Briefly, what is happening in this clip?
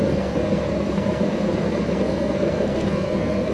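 A 2009 NABI 40-SFW transit bus's Caterpillar C13 ACERT diesel engine idling steadily, heard from on board the bus.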